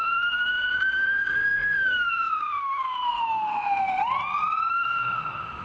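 Emergency vehicle siren wailing, its pitch sweeping slowly up and down, each rise or fall lasting about two seconds. It begins to fade near the end.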